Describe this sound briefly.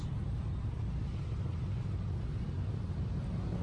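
The BMW E92 M3's 4.0-litre V8 engine and the tyre and wind noise of cruising at speed, heard inside the cabin as a steady low drone with no clear revs up or down.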